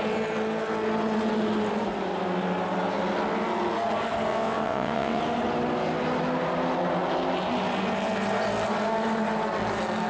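Pack of Pro4 race trucks running laps on a short oval, several engines at speed at once, their pitches slowly rising and falling as they come round.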